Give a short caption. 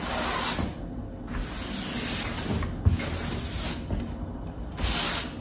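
Flat mop swept across a wood-look floor.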